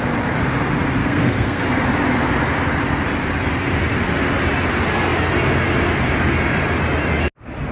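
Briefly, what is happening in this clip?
Diesel coach engine running and road traffic noise as a bus pulls away from a toll gate, steady throughout.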